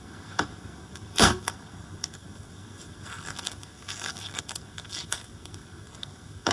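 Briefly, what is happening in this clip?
Sharp clicks and taps of a lipstick and its case being handled by hand over a plastic tray: a few isolated clicks.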